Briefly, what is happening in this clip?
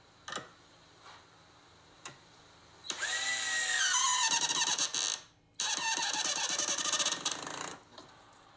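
Cordless drill running in four separate bursts while drilling into plywood.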